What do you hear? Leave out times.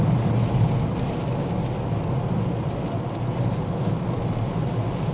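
Steady road noise inside a small hatchback's cabin on the move: a low engine and drivetrain drone with tyre and wind hiss over it, on a rain-soaked road.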